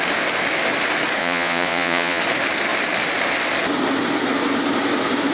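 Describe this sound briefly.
Claas Lexion 540 combine harvester running as it harvests maize: a steady din of engine and threshing machinery.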